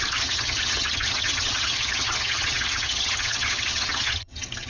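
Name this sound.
deep frying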